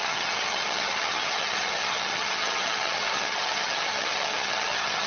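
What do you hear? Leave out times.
Kubota ARN460 combine harvester running while reaping rice: a steady diesel engine hum under the dense clatter and whir of the cutting and threshing machinery.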